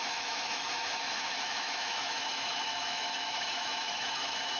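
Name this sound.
magnetic drill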